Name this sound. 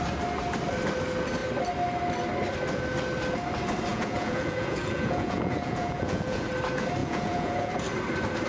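level crossing alarm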